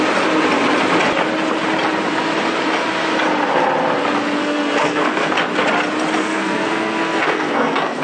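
Doosan DX225LCA hydraulic excavator's diesel engine running steadily, with scraping, knocking and crunching as its bucket digs through soil and broken rock. The engine note drops slightly near the end.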